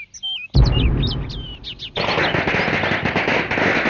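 Firecrackers going off over chirping birds: a sudden loud bang about three-quarters of a second in, then a dense, rapid crackle like a string of crackers that runs on to the end.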